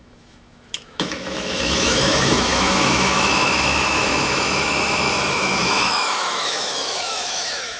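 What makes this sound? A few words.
drill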